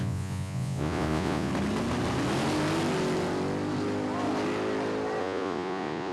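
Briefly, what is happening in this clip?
Drag racing cars, a Mustang among them, at full throttle on the strip.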